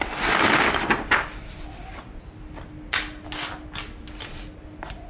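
Toy alphabet letters tipped out onto a paper sheet: a loud rustling clatter about half a second in, then a few light clicks and short rustles as the pieces are spread around by hand.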